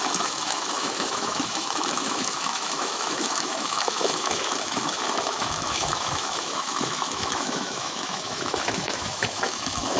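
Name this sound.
water pipe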